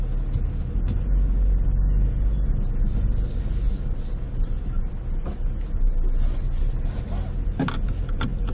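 Pickup truck driving slowly over a rough grass track, heard from inside the cab as a steady low rumble, with a couple of knocks and rattles near the end. The sound stops abruptly just before the end.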